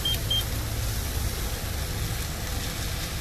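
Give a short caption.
Five short beeps from a car wash pay station's keypad as a five-digit code is keyed in, over the steady low rumble of the car idling.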